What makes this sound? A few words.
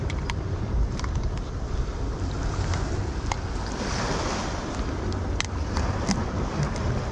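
surf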